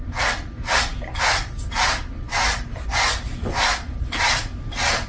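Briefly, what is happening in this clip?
A grooming brush stroked through a Jindo dog's coat.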